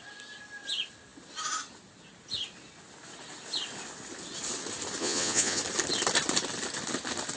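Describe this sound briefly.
Navajo-Churro lambs running on a concrete patio: two stretches of rapid hoof patter and rustling.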